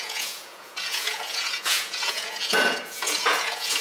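Stainless-steel spoon scraping and clinking against a steel pot while stirring liquid vermicelli payasam: a few separate strokes, the loudest a sharp ringing clink near three seconds in.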